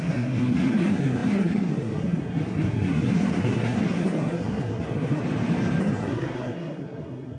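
A double-deck CityElefant electric passenger train passing close by, its wheels running on the rails in swells as the cars go past. The sound fades away over the last two seconds once the end of the train has gone by.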